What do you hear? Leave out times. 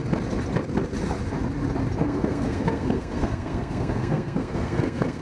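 KRL electric commuter train running past along the platform, its wheels clattering over the rail joints in a rapid, dense rhythm.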